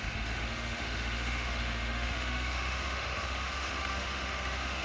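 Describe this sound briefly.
Mahindra Arjun Novo tractor's diesel engine running steadily under load as it pulls a tillage implement through the soil.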